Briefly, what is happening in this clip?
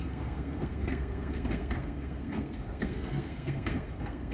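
Passenger coaches rolling past behind a Class 37 diesel locomotive, wheels clicking over rail joints.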